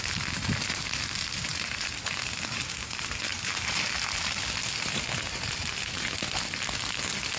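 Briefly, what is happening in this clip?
Grass and brush fire crackling steadily, a dense run of small sharp pops through dry grass and scrub as it burns, spread by the wind.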